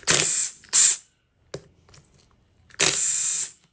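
Cordless drill with a socket extension backing out the cover bolts of a power steering pump. It runs in three short bursts: two brief ones in the first second and a longer one about three seconds in.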